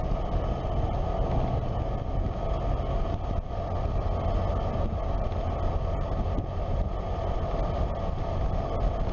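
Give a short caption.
Motorcycle engine running steadily while riding, with wind and road noise on the microphone.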